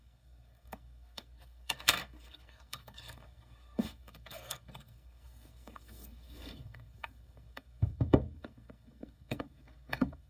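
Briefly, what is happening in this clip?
Handling and opening a cardboard product box: scattered knocks, taps and scrapes of cardboard and packaging.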